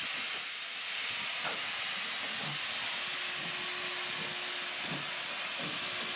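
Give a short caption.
Industrial saddle-tank steam locomotive moving off with its cylinder drain cocks open.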